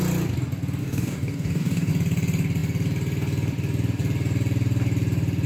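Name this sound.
ATV engine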